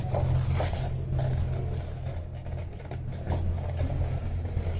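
Scissors cutting a sheet of paper: a string of short, irregularly spaced snips, with the paper rustling as it is turned, over a steady low hum.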